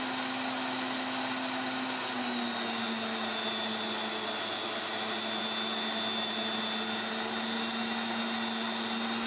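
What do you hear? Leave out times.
Lathe tool post grinder running, grinding a steel R8 taper with a freshly dressed wheel.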